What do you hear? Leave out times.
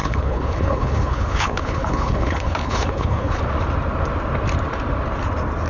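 Plastic blister and cardboard of a Hot Wheels package crackling and cracking as it is torn open by hand.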